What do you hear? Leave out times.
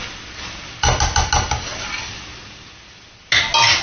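Metal cookware clattering.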